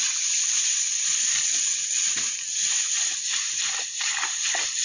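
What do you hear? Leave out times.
Dry grass and brush rustling and crackling as it is handled and gathered by hand.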